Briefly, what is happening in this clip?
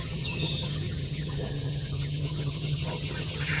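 Flock of chickens foraging, with scattered clucks and short calls.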